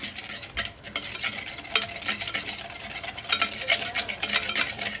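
Gram-flour and curd batter being stirred briskly in a metal bowl, the utensil scraping and clicking rapidly against the metal as the batter is mixed smooth. The stirring gets louder and busier about three and a half seconds in.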